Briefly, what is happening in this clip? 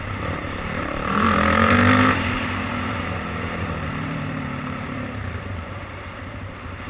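Dirt bike engine running under way on a dirt trail.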